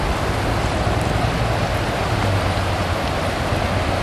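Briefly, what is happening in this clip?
Fast, shallow alpine river rushing over a gravel bed: a steady hiss of moving water, with a steady low hum underneath.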